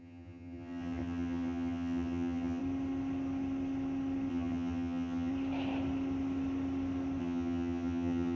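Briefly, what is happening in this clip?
Steady hum of a container ship's machinery heard from its own deck: a constant drone of several fixed pitches over a low rumble.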